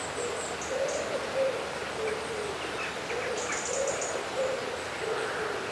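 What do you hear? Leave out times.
River ambience: a steady rush of flowing water.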